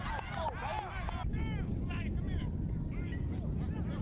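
Steady low rumble of wind on the microphone under many overlapping, indistinct voices calling out. About a second and a half in the sound changes abruptly at an edit, after which the calls are fewer and fainter.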